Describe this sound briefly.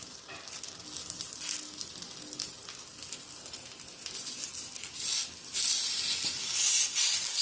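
Avocado dosa frying in oil on a hot flat tawa: a quiet steady sizzle.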